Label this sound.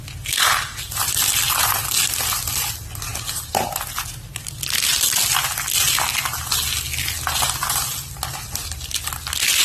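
soap curls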